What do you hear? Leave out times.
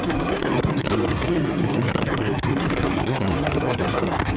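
Glastron motorboat running steadily at speed, its engine noise mixed with water rushing along the hull and heavy wind buffeting the microphone.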